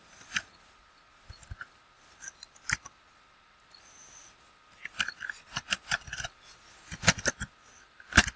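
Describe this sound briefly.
Computer keyboard typing.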